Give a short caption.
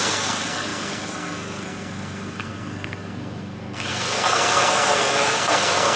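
Chainsaw cutting limbs in repeated bursts, its engine pitch wavering up and down as the chain loads in the wood, falling back to a quieter idle between cuts.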